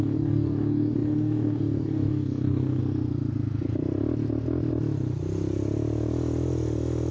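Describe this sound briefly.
Utility ATV engine running under way on a rough dirt trail.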